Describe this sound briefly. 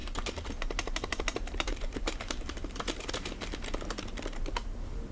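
Fast, rapid-fire typing on a computer keyboard, keys mashed at random.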